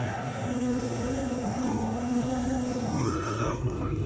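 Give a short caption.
FPV quadcopter's brushless motors and propellers whining, picked up by the onboard action camera, the pitch wobbling up and down with the throttle.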